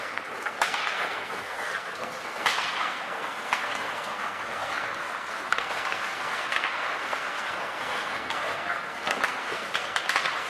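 Ice hockey in play: skate blades scraping and carving across the ice as a steady hiss, with several sharp clacks of sticks on the puck scattered through.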